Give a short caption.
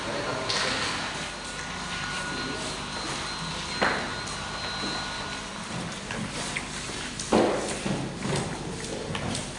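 Ambience of a large hall: a steady background hum with indistinct voices and scattered knocks and clatter.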